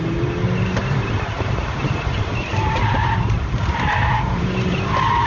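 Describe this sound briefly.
A car's engine, heard from inside the cabin, revving up and falling back again and again as it is driven hard through an autocross cone course, with the tyres squealing in short bursts through the corners.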